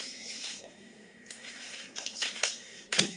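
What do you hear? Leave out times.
Packing paper rustling and crinkling as it is handled, in scattered uneven bursts.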